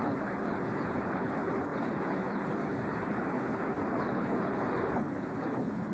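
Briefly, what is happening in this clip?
Steady vehicle noise, an even rumble with no change in level, with faint short high chirps now and then.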